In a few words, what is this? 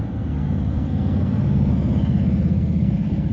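engine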